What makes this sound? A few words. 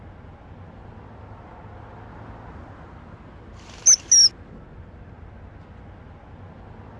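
kingfisher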